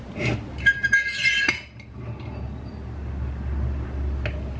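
Stainless steel French press plunger being pushed down, its metal filter scraping inside the steel carafe with a ringing metallic squeal for about a second, then a couple of light metal clicks near the end.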